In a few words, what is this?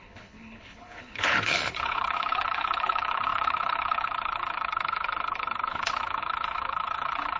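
washing machine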